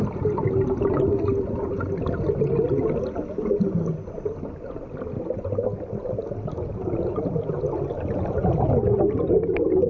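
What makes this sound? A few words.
underwater bubbles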